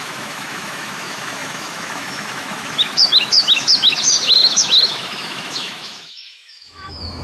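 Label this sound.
bird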